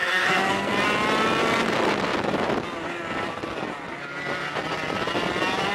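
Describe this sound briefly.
100cc two-stroke kart engine running at full throttle, heard from on board.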